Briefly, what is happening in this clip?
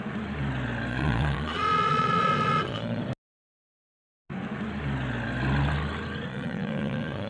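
Old truck's engine running and growing louder.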